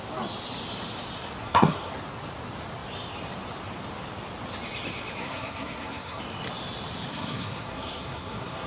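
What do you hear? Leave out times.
Birds calling in short trilled bursts, with a few brief high yips from Samoyed puppies.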